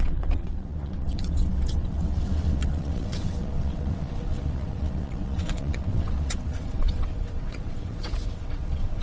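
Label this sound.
car interior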